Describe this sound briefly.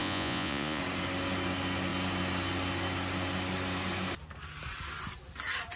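A boatyard travel lift's engine running with a steady, loud hum as it lifts a sailboat.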